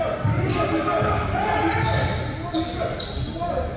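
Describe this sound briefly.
Basketball dribbled and bounced on a wooden gym floor during play, among the indistinct calls and chatter of players and spectators in a large gym.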